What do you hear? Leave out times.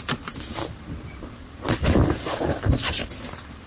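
Paper crackling and rustling as square sticky notes are peeled off and pressed onto a notebook page: a handful of short, quiet crackles.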